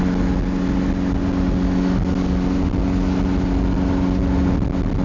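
Vehicle engine running at a steady pitch with a low rumble, as heard riding on the roof of a moving car.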